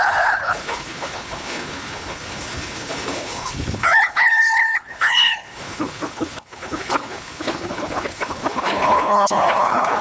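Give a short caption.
Gà tre bantam roosters crowing.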